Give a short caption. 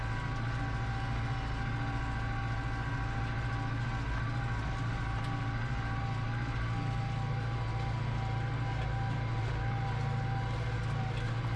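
New Holland TD85 tractor's turbocharged diesel engine running steadily under load, heard from inside the cab, as it pulls a disc harrow through ploughed ground. A steady whine of the turbo sits over the engine's low hum.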